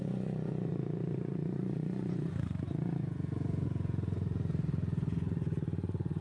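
Sport quad (ATV) engine running at low revs with a steady, even beat. About two and a half seconds in it drops to a lower, more clearly pulsing chug as the quad moves off slowly.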